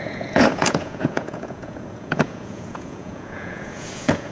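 Sharp clicks and taps from a cardboard advent calendar being handled: a quick cluster in the first second or so, the loudest about half a second in, then single ticks about two and a half and four seconds in.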